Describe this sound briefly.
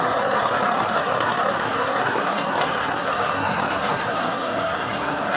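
Deutz-Fahr Agrolux 55 E tractor's diesel engine running steadily under load while pulling a mouldboard plough through soil.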